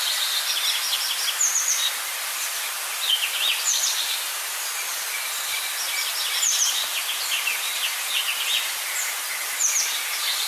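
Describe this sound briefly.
A flock of sparrows chirping.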